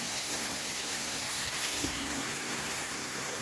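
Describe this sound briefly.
Small waterfall splashing into a shallow rock pool: a steady hiss of falling water.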